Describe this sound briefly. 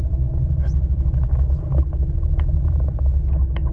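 Small outboard motor on a fishing kayak running steadily at slow trolling speed, a constant low drone with a steady hum, with scattered light knocks and clicks.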